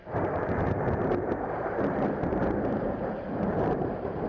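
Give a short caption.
Thunder with rain falling: a fading rumble.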